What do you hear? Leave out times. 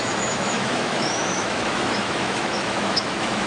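Fast river water rushing steadily.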